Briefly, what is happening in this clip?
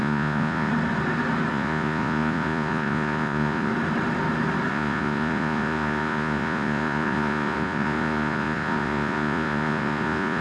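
Piston engine and propeller of a single-engine light aircraft in flight, heard inside the cabin as a steady drone.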